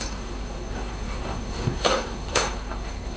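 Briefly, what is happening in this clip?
Light clicks and knocks of wooden-handled paintbrushes being handled in a ceramic brush pot and against the glaze pots.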